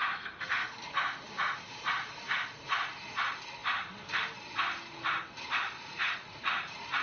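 Model steam locomotive's sound unit playing steady exhaust chuffs, about two a second, as the locomotive runs slowly along the track.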